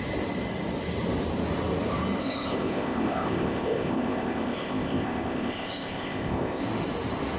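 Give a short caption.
New York City subway 3 train running at speed through a tunnel, heard from inside the car: a steady loud rumble of wheels on rails.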